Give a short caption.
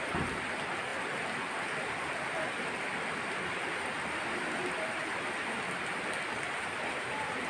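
Heavy rain pouring down steadily onto a gravel lot with puddles and parked vehicles, a dense, even hiss of the downpour.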